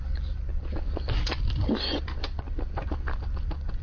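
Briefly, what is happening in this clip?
Close-miked eating of saucy, chili-coated skewered food.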